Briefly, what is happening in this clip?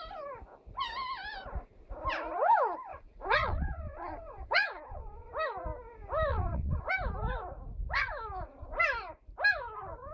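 Nine-day-old Caucasian Shepherd puppy barking in high-pitched, squeaky yelps and whines, one call after another with hardly a pause, the pitch of each bending up and down.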